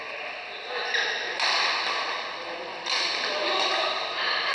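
Badminton rackets striking a shuttlecock in a rally: four sharp hits, ringing on in a large hall.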